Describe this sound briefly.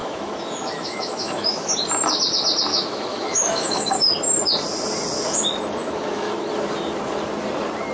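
A small songbird singing.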